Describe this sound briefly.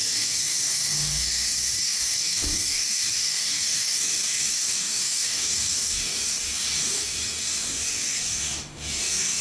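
Small robot's drive servos whirring as it drives.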